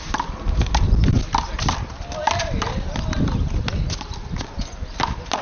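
One-wall handball rally: a small rubber ball sharply smacked by hand and slapping off a concrete wall and court, with sneakers scuffing on concrete, over a low rumble.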